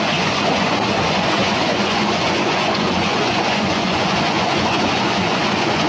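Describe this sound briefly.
Small waterfall pouring over a rock ledge into a shallow pool: a steady, even rush of falling and splashing water.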